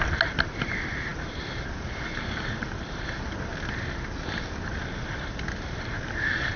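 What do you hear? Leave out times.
Bicycle jolting over a broken, potholed track.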